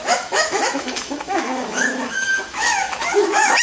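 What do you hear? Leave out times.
Young puppy whimpering and squeaking in short, high-pitched cries while being bottle-fed.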